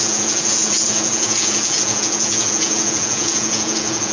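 Oil sizzling and crackling steadily under an egg-coated paratha frying on low heat in a frying pan, with a steady low hum underneath.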